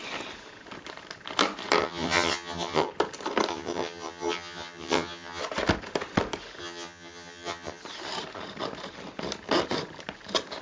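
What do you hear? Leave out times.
Stiff clear plastic and cardboard box packaging being handled and opened by hand: dense crackling and scraping of the plastic with scattered taps and knocks, as a sealing strip is pulled off and the box is worked open.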